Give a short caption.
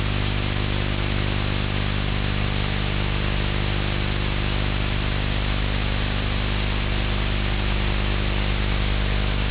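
Steady hiss with a low electrical hum underneath and nothing else: the noise floor of a transfer that carries no soundtrack.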